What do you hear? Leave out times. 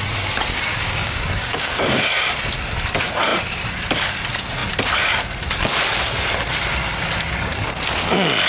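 Tree branches and brush being cut and broken.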